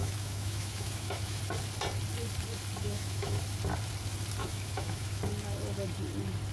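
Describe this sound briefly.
Vegetables sizzling in hot oil in a frying pan as a wooden spatula stirs them, with a steady low hum underneath.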